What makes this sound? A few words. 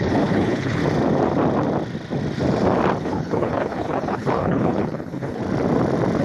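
wind noise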